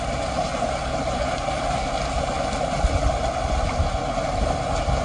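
Steady outdoor background noise with a constant hiss-like hum, and a brief gust of wind on the microphone near the end.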